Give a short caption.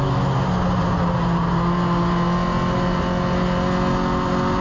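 In-cockpit sound of a Strictly Stock Mini race car's engine running hard under racing throttle.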